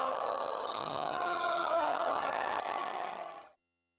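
Several players and onlookers shouting and calling out over each other on a gym basketball court, overlapping voices echoing in the hall. It cuts off suddenly near the end.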